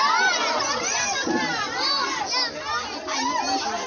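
Crowd of young people shouting and shrieking over one another, many high voices at once, as they scramble to catch thrown saweran coins.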